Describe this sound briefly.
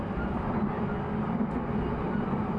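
Running noise of a JR East E233-0 series electric commuter train heard inside the car: a steady drone of wheels on rail and traction equipment.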